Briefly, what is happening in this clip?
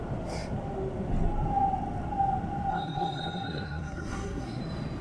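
Toronto subway T1 train heard from inside the car as it runs into a station: a steady rumble of wheels and running gear.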